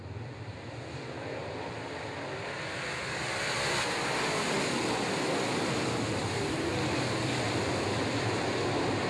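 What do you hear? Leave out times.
A pack of dirt late model race cars with V8 engines running together as a field.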